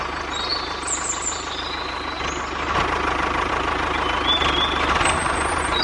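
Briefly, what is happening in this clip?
A tractor engine running steadily, with a faint steady whine and a few brief high chirps.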